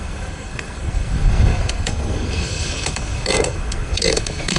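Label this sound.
fishing tackle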